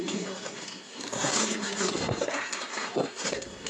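Footsteps crunching and scuffing over loose rock rubble, with two sharp knocks about two and three seconds in.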